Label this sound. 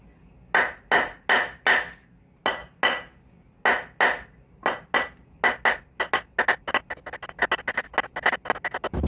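hammering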